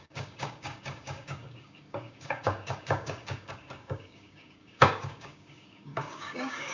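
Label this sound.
knife chopping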